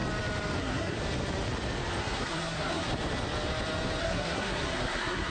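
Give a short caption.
Rotax Max Senior 125 cc single-cylinder two-stroke kart engine at racing speed, its revs rising and falling again and again through the lap, heard from a helmet-mounted camera.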